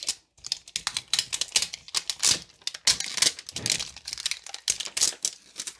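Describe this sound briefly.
Plastic shrink wrap being picked at with a fingernail and peeled off a plastic toy bottle. Scattered scratches and clicks come first.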